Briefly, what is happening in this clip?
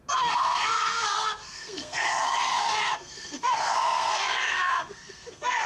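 A person screaming.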